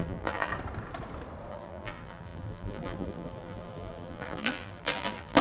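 Skateboard wheels rolling on concrete, with occasional clacks of the board. Near the end comes a quick series of sharp clacks and slaps as the board pops up to the handrail, slides a backside noseblunt down it and lands, the last impact the loudest.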